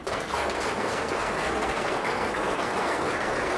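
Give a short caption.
Crowd applauding.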